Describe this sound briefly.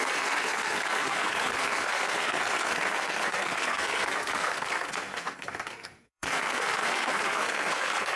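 Audience applauding with dense clapping.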